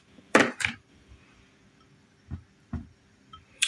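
Stuffed bread being pressed down into egg batter in a ceramic bowl by hand: a few brief soft knocks and handling noises, the loudest a quick pair about half a second in, over an otherwise quiet room.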